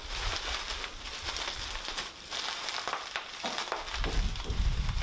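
Plastic bubble wrap crinkling and crackling as it is handled and pulled off wrapped pieces of rock, with a low rumble coming in near the end.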